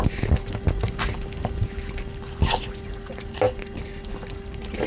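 Eating sounds at a table: food being chewed and worked by hand on steel plates, with scattered small clicks and knocks, the loudest a little past halfway. A faint steady hum runs underneath.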